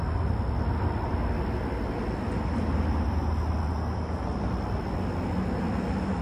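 Steady low outdoor background rumble, with no distinct events standing out.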